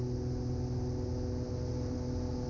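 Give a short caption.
Steady cabin drone of a twin-engine piston airplane's engines and propellers in cruise descent: an even hum made of several steady tones over a low rumble, with a hiss above it.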